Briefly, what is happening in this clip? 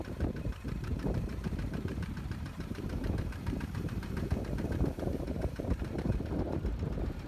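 Single-cylinder diesel engine of a two-wheel walking tractor running steadily under load as it pulls a disc plough through sandy soil.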